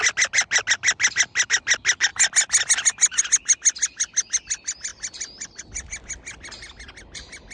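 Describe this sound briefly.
Great spotted woodpecker nestlings calling from inside their tree-hole nest.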